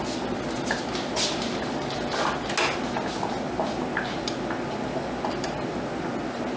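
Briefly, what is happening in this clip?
Metal spoon clinking and scraping against glass mason jars as relish is spooned in.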